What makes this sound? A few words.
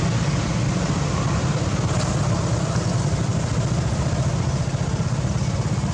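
vehicle engine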